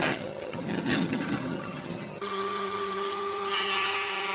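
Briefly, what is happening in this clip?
Band saw running steadily as its blade cuts through a thick old wooden beam.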